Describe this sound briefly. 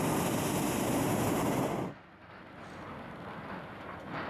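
Hot-air balloon's propane burner firing.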